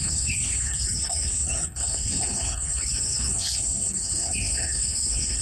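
Rural outdoor ambience: crickets and other insects keeping up a steady high drone with a fast pulsing chirp, and a few short, soft bird calls scattered through. A light tick sounds about three and a half seconds in.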